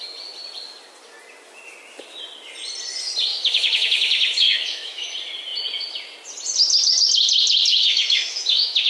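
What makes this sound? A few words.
bird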